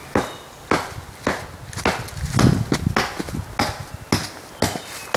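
Axe chopping into the wood of a standing tree: about a dozen sharp strikes at a steady pace of roughly two a second.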